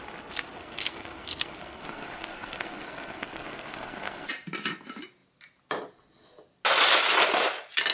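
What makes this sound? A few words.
scissors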